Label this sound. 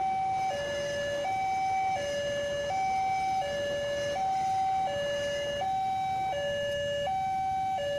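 level crossing alarm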